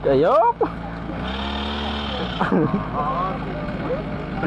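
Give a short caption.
A small engine idling steadily, with a few short bits of men's voices over it.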